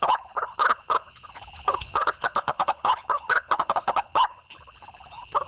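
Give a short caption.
White-breasted waterhens calling: the ruak-ruak call used as a hunting lure, a dense, rapid run of repeated calls that swells into louder, fuller bouts a couple of times.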